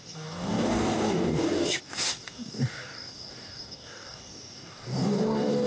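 Two long, drawn-out animal calls, one about half a second in and another near the end, with a sharp tap between them. The campers take it for a bear right at their tent.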